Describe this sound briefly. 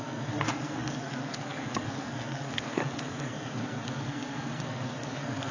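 Honeybees humming steadily around an exposed, freshly cut wild comb, with a few short clicks and crackles as a knife cuts through the wax comb.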